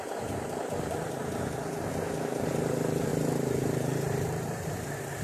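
A motor vehicle's engine running steadily with an even drone, growing louder about two and a half to three and a half seconds in and then easing off.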